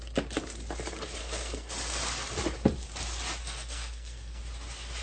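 Clear plastic shrink wrap crinkling as it is pulled off a cardboard box, with a few sharp clicks along the way.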